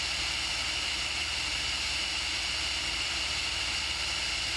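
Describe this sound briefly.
Multirotor drone's electric motors and propellers whining steadily in flight, heard from the on-board camera, with a high pitched tone over a constant hiss and some low wind rumble on the microphone.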